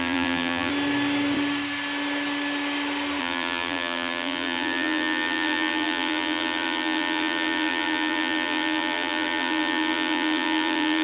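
Wet/dry shop vacuum switched on, its motor spinning up to a steady whine within about a second and then running steadily, drawing suction through its hose for a CNC vacuum hold-down table. A short click near the end.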